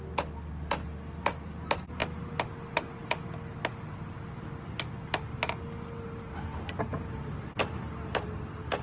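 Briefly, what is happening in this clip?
Blacksmith's hand hammer forging a rebar sickle blade on a steel anvil.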